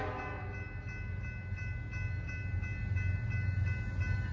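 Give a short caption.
Approaching BNSF diesel freight train: a low rumble that grows louder.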